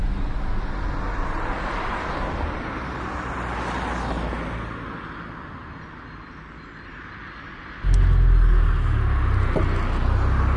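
A hiss of outdoor noise that swells slightly and fades. About eight seconds in it cuts abruptly to the steady low rumble of a car engine idling.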